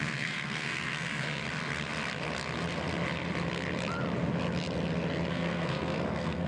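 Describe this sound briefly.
Racing quads (ATVs) running hard on a motocross track, several engines droning together.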